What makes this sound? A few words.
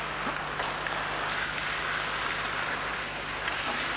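ice skates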